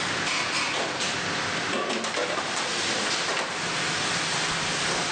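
Commercial kitchen noise: a steady fan hum with the clatter and scrape of metal sheet pans against oven racks.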